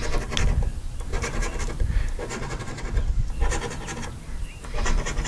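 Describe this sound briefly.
A scratch-off lottery ticket's coating being scratched away in short runs of quick rubbing strokes, with brief pauses between runs.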